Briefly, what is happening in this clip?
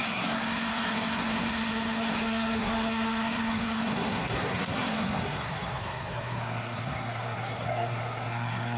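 Garbage truck engine running steadily at raised revs with a high whine above it.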